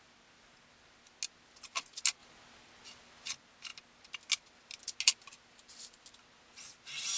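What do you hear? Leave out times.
Cordless drill run in short bursts into wood, with rubbing and clattering from handling in between.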